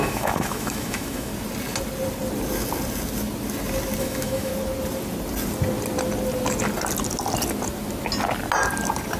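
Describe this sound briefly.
Close-miked chewing of dry gamtae seaweed, with irregular sharp crackles from the crisp sheets as they are chewed and handled.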